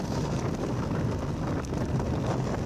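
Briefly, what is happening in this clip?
Steady wind rushing over the microphone of a camera moving along a road: a dense, unbroken low rumble.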